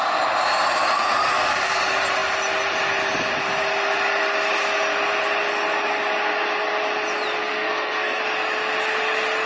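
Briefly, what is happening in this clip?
Jet airliner engines: a steady roar with a faint whine slowly rising in pitch.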